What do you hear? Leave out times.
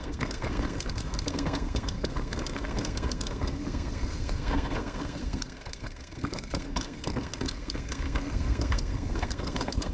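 Giant Reign full-suspension mountain bike descending a rough, rocky downhill trail.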